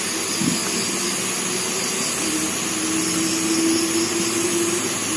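Steady, even background hiss of outdoor ambience with no distinct event, and a faint steady hum in the middle.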